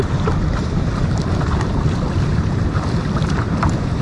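Wind rumbling steadily on the microphone over open water, with small scattered splashes and drips of lake water.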